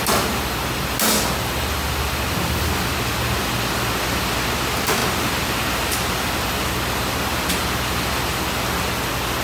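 A few sharp clicks and taps of small metal objects being handled on a workbench: two near the start, the loudest about a second in, then fainter ones spaced a second or two apart. A low steady hum runs underneath.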